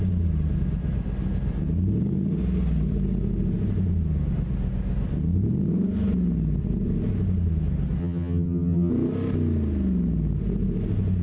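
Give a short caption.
Jaguar XK's V8 breathing through an aftermarket stainless-steel quad-exit sport exhaust, idling while standing still and blipped in quick revs.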